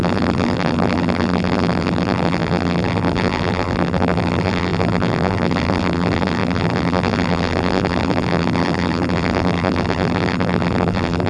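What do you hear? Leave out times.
Steady rush of wind over a motorcycle-mounted camera's microphone while riding at road speed, with the motorcycle's engine and tyre noise mixed underneath.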